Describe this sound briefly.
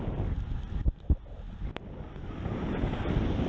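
Wind rushing and buffeting on the microphone of a bike-mounted camera on a fast road-bike descent, mixed with tyre hiss on wet pavement.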